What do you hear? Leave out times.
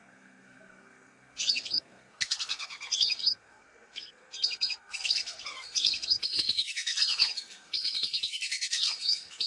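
Whistling ducks' shrill whistled calls in rapid, overlapping runs like a flock chattering.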